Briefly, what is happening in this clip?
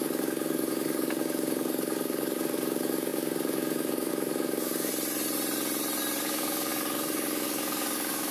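Engine-driven circular sawmill (serkel) running steadily, its blade ripping a waru log.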